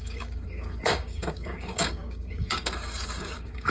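Metal spoon knocking and clinking against a stainless-steel saucepan while stirring soup and broth: a handful of sharp separate knocks, the loudest about a second in, over a low steady hum.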